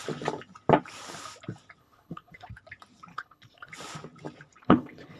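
A large deck of tarot cards being shuffled by hand: irregular clicks and short swishes as the cards slide and tap against each other, with a sharper snap about half a second in and another near the end.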